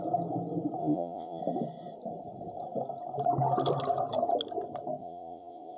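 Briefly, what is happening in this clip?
Underwater sound of scuba divers breathing through their regulators.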